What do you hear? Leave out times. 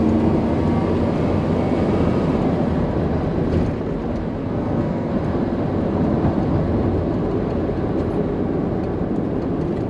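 1989 Chevrolet C2500 Scottsdale pickup pulling away.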